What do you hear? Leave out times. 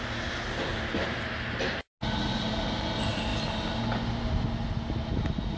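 Demolition excavator's diesel engine running at a steady pitch, with occasional knocks from the work on the building.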